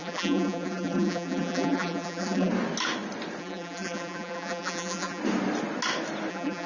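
Sharp metal clicks and clinks of a hand wrench working on engine bolts during an engine teardown: three louder strikes, roughly three seconds apart, with lighter ticks between.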